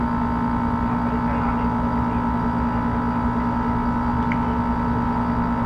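Steady electrical hum made of several unchanging tones, with nothing else standing out.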